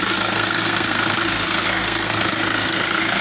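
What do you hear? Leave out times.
Electric demolition hammer running continuously as it hammers an earth rod down into the ground.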